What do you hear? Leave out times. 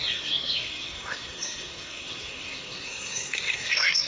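Wild birds calling and chirping.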